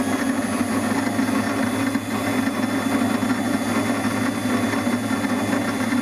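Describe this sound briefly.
Mini metal lathe running steadily with an end mill in its chuck, milling an aluminium round bar held in a milling attachment on the cross slide.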